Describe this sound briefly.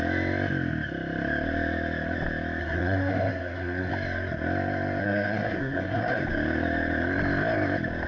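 Honda CRF230F dirt bike's air-cooled single-cylinder four-stroke engine running under way, heard from on board, its revs rising and easing with the throttle.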